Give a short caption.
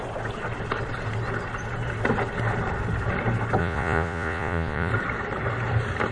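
Water rushing and splashing against a sit-on-top ocean kayak's hull and paddle blades as it is paddled through choppy sea, with wind buffeting the boat-mounted camera's microphone.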